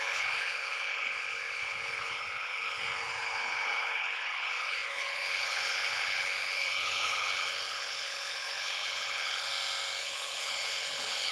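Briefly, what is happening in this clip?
Cordless battery-powered high-pressure washer running, its small electric motor and pump giving a loud, steady whine.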